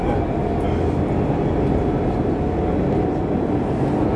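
Stockholm Metro C15 train running along the track, heard from inside the carriage: a steady rumble of wheels and running gear, with a faint steady high tone above it.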